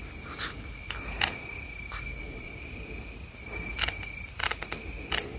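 A steady high-pitched insect trill at one pitch, broken only briefly a couple of times, with about seven sharp cracks scattered through it, several close together near the end.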